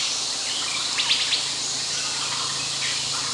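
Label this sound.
birds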